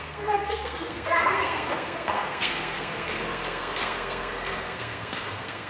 海山宮, Zhonghe Dist., New Taipei City - In the temple
In the temple, Child and mother, Traffic Sound
Sony Hi-MD MZ-RH1 +Sony ECM-MS907
New Taipei City, Zhonghe District, 員山路383巷3弄6號